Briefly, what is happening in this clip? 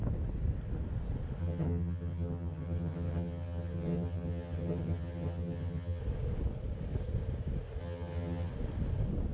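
Wind buffeting the microphone while cycling through city traffic.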